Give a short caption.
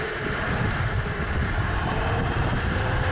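Dualtron Thunder electric scooter's dual hub motors whining under throttle.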